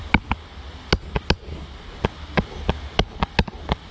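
A stylus tapping on a tablet screen as kanji strokes are written: about a dozen sharp, irregularly spaced clicks over a faint low hum.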